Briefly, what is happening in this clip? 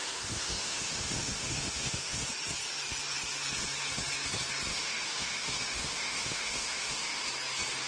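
Angle grinder with an 80-grit sanding disc running under load, grinding the gel coat and surface defects off a thick fiberglass sheet.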